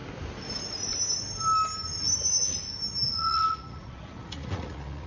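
Garbage truck's engine rumbling as it moves along the kerb, with a high-pitched brake squeal from about half a second in until about four seconds in and two short squeaks during it.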